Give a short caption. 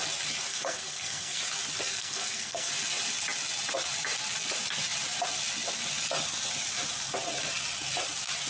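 Sliced onion, carrot and capsicum being stir-fried in hot oil in a wok, turned with a wooden spatula.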